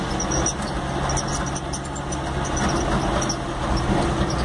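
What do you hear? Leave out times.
Engine of a Chevrolet vehicle running steadily on the move, heard from inside the cab as a continuous low drone with road noise and scattered light ticks.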